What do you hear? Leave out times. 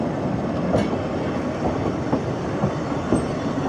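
Narrow-gauge Ffestiniog Railway passenger carriages rolling slowly past, their wheels rumbling and clicking over the rail joints.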